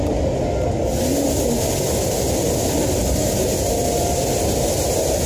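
Steady low background noise of a restaurant dining room, with a higher hiss that comes in about a second in.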